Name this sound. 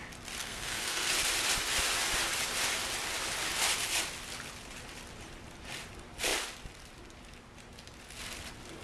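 plastic bag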